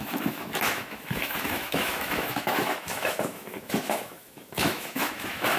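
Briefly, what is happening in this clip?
Packing tape on a cardboard shipping box being slit with keys and ripped, and the box flaps pulled open.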